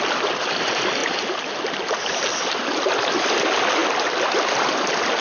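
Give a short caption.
Shallow river running over a rocky bed: a steady rush of water with small splashes and gurgles.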